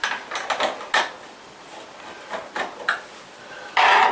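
Clicks and knocks of hands working the parts inside an inkjet printer's print carriage, the sharpest about a second in, then a louder rattle near the end as a screwdriver is picked up from among the tools.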